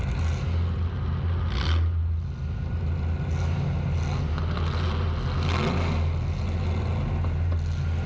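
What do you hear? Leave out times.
Demolition derby car's engine running loud and steady, picked up close by a camera mounted on the car, with a few brief sharp noises over it.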